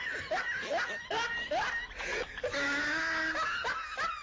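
A small dog vocalizing through bared teeth: a run of short rising yips and grumbles, a few each second, ending in a longer rising-and-falling whine.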